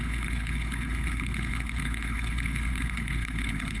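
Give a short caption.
BBV2+2 hovercraft's engine and fans running steadily under way, heard from on board the craft.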